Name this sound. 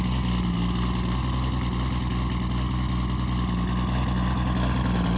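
car engine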